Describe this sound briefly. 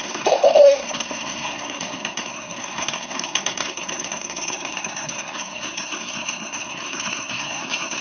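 Wire whisk beaten rapidly in a small bowl, a fast steady clatter, whipping instant coffee, sugar and water into dalgona foam that is just starting to thicken.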